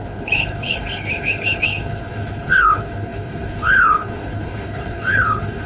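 Pet parakeets calling: a quick run of about six small, high chirps, then three louder whistled notes, each rising and falling, spaced about a second apart.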